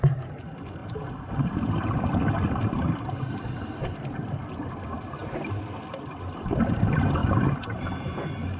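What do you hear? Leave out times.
Scuba diver breathing through a regulator underwater.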